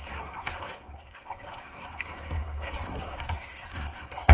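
Water splashing and lapping around a canoe moving down a river, with a low rumble throughout and one sharp knock near the end.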